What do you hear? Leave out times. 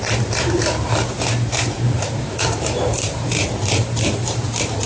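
Plastic comb being scratched close to a microphone.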